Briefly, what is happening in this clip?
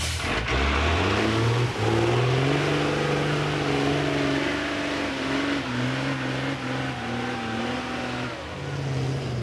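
Off-road trial truck's diesel engine working hard through deep mud and water.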